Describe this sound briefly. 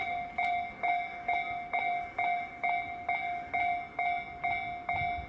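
Japanese level-crossing warning alarm ringing repeatedly in a fast, even rhythm: the crossing signalling an approaching train.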